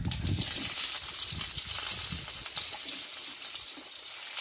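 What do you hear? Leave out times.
Chopped onions sizzling in hot oil with cumin seeds in an aluminium kadai.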